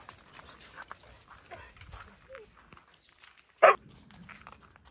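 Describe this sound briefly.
Dog barking in short, sharp single barks.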